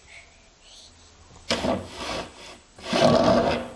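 Rough rubbing and scraping noise in three short bursts in the second half, the last one the longest and loudest.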